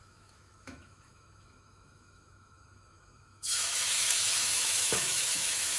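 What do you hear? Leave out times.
Bite-size pieces of raw beef hitting hot oil in an aluminium caldero and sizzling as they fry.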